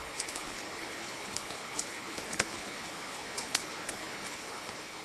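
Split firewood burning in a fire bowl: a soft steady hiss with scattered sharp crackles and pops, the loudest pop about two and a half seconds in.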